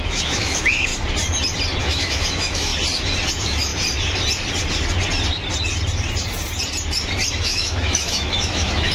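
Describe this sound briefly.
Many caged small birds chirping together in a constant, dense din of overlapping chirps, over a steady low hum.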